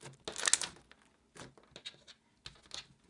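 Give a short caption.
Glossy slime packed with foam pieces being squished and kneaded by hand, giving wet crackling and popping.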